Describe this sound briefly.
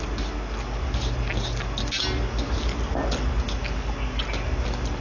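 Close-up eating sounds: chewing and small clicks of fingers mixing rice on steel plates.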